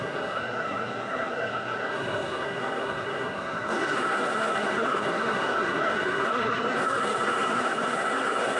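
Small metal lathe running steadily with a constant whine from its motor and gearing. About four seconds in, a hand-held strip of abrasive paper is pressed against the spinning aluminium part, adding a louder, steady rubbing hiss as the bore and face are cleaned up.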